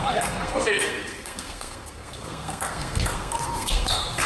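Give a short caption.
Table tennis balls clicking off bats and tables in irregular rallies, with voices talking in the background.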